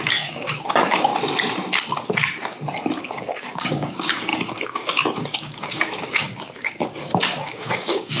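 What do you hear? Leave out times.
Close-miked eating: chewing and lip-smacking with many short, sharp clicks scattered throughout, some from chopsticks and spoons tapping stainless steel bowls.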